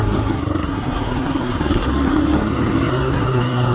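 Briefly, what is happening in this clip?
KTM 350 EXC-F's single-cylinder four-stroke engine running while the bike is ridden.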